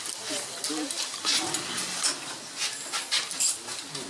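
Horse-drawn rail tram moving at a walk: irregular clicks and knocks from the car and the horse's harness, with quiet voices talking.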